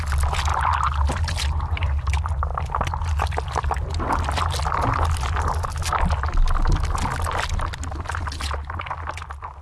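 Liquid splashing and gurgling, with many small crackling splats over a deep steady rumble, fading out near the end.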